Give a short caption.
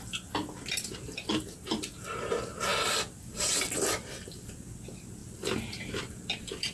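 Eating sounds: kimchi bibim noodles slurped and chewed, with scattered light clicks of chopsticks and a fork against ceramic bowls.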